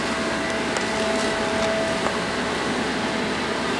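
Steady background hiss with a faint hum and no distinct sound event; a faint click about two seconds in.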